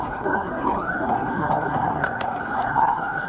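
Police siren in a rapid yelp, its pitch sweeping up and down about three times a second, heard from inside the patrol car's cabin during a pursuit.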